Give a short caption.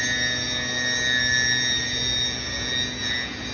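Biesse Rover A CNC machining centre running: a steady, high-pitched whine made of several tones over a low hum.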